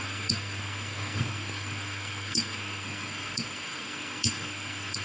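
About five faint, separate computer mouse clicks at irregular intervals, over near silence with a low steady hum.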